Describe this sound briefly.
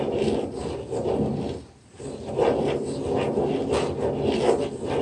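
Ballpoint pen scratching on paper while a small plastic spirograph gear is rolled round the toothed ring of a plastic gear ruler.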